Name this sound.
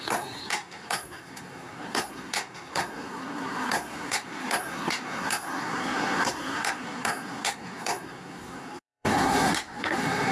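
hammer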